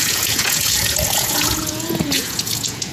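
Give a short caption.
Water running from a wall tap and splashing onto a concrete floor as a plastic mug is rinsed under the stream.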